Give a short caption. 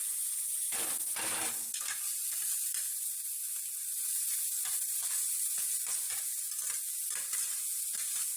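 Chopped onion, garlic and green pepper sizzling in hot oil in the metal inner pot of an electric pressure cooker, with a metal spoon clicking and scraping against the pot as they are stirred.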